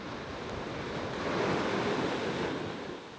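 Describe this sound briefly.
Heavy surf breaking on the beach.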